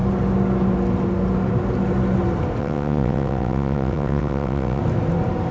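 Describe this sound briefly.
Twin Ilmor 5.3-litre V8 sterndrive engines of a Formula 290 Bowrider running at low rpm under joystick control, working the drives to walk the boat sideways. A steady engine drone.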